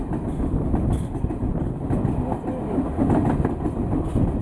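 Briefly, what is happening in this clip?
Running noise of a moving Indian Railways express heard from its coach doorway, with a steady low hum.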